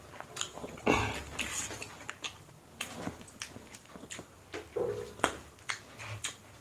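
Two people eating rice and chicken curry with their hands: faint chewing and mouth noises with scattered small clicks of fingers and food on the plates, and two sharper knocks, one about a second in and one about five and a half seconds in.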